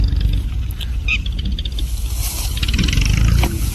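Dry leafy branches rustling and crackling lightly as they are handled, loudest a little past the middle, over a steady low rumble on the microphone.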